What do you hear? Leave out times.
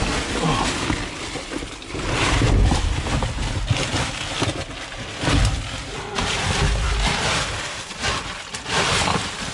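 Plastic bags and wrappers rustling and crinkling as trash is pushed and pulled about, in a dense irregular crackle, with a few dull thumps.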